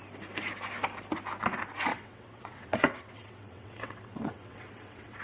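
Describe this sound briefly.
Cardboard box packaging being handled: scattered light clicks, taps and rustles.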